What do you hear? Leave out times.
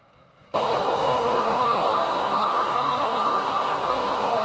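Hair dryer blowing: a steady rush of air with a faint whine.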